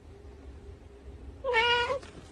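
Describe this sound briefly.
Domestic cats meowing.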